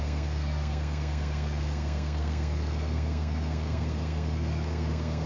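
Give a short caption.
Large band sawmill running steadily with a low, even hum as a trembesi (rain tree) log is fed through its blade on the carriage.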